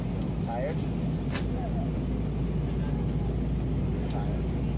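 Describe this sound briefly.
Steady cabin noise of an airliner in flight.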